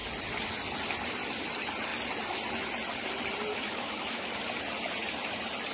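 Heavy rain pouring down steadily onto waterlogged ground and a corrugated sheet roof, a dense, even hiss.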